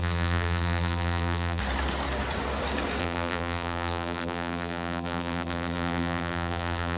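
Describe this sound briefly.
HO scale model freight train running along the track, with the steady hum and rumble of its Athearn Blue Box GP9 locomotive.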